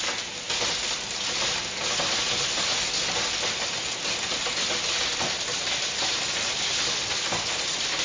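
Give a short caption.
Hail pelting down in a heavy hailstorm.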